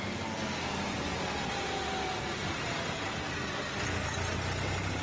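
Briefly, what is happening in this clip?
New Holland 3630 4WD tractor's three-cylinder diesel engine running steadily while the tractor drives along the road, heard from the driver's seat.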